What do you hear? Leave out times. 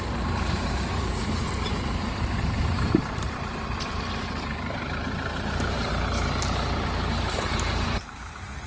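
Mahindra off-road jeep engines running at low revs as the jeeps crawl over rocks.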